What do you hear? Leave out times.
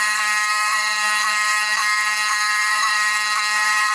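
Spectronics-rebranded Wheelock 7002T 24-volt fire alarm horn sounding continuously after a pull station is activated.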